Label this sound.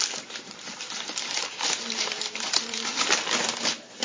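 paper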